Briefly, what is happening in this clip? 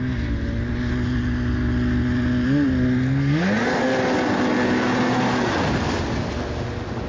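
Polaris snowmobile engine revving hard as the sled skims across open water.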